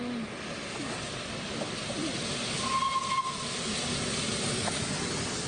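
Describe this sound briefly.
Peppercorn A1 Pacific 60163 Tornado, a three-cylinder steam locomotive, approaching under power and passing beneath while hauling a train.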